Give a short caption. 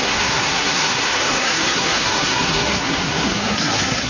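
Steady rushing of monsoon waterfall and stream water.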